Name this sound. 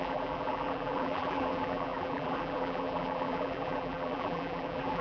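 hum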